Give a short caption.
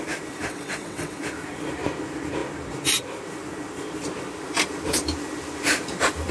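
Light, scattered clicks and taps of a metal ladle against a metal kadai as adhirasam dough is lowered into hot frying oil.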